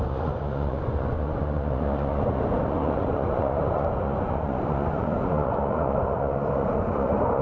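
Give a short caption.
Airbus A319's twin jet engines at takeoff power: a loud steady roar with a high fan whine during the takeoff roll.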